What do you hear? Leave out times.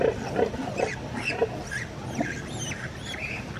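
Kunekune piglets squealing, about a dozen loud, shrill screams one after another, as they are carried into a new pen.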